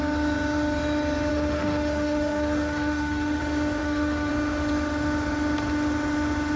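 A 30-ton jigsaw puzzle die-cutting press's motor running with a steady, even hum.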